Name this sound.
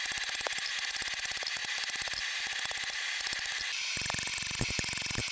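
hammer and anvil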